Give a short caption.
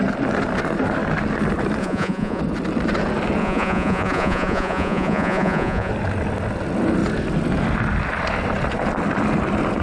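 Felt Decree 3 mountain bike riding over a rocky dirt trail: steady tyre noise on dirt and stones, with constant rattles and sharp knocks from the bike as it hits rocks.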